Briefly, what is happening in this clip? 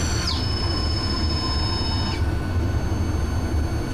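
CNC mill's stepper motor driving the table along an axis.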